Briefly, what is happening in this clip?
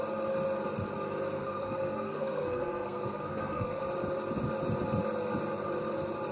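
Electric lapidary polishing machine running steadily with a hum and whine while the inside of a shell pendant is polished in a holder cup on its spindle.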